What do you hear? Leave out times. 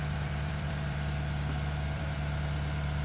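Diesel engine of a Tadano ATF 100G-4 all-terrain crane running at a steady, even low drone while the crane holds its load suspended.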